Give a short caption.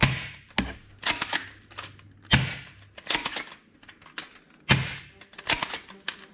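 Black plastic toy submachine gun being handled: a string of about ten sharp plastic clicks and clacks at uneven intervals as its parts are worked and snapped.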